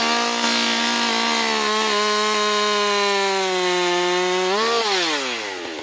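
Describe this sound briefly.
Two-stroke chainsaw at full throttle, slicing thin discs off an upright log.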